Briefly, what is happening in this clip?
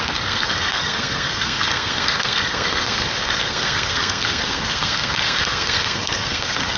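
Small wood campfire burning and crackling: a steady hiss with scattered sharp pops.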